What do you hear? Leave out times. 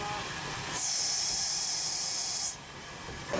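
Cape Government Railways 6th Class steam locomotive heard from the footplate.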